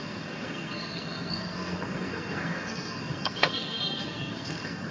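Forest ambience: a steady background hiss with short, high chirps scattered throughout, and a few sharp clicks about two-thirds of the way through and again near the end.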